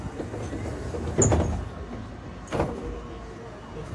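Interior of an Eizan Electric Railway car: a steady low rumble, with a loud thump about one and a half seconds in and a lighter one near three seconds.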